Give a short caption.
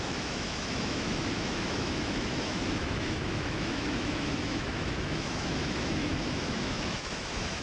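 Steady heavy wind rush over a wing-strut-mounted action camera on an Ikarus C42 ultralight in flight, with the low drone of the running engine and propeller beneath it. The low drone dips briefly a few times.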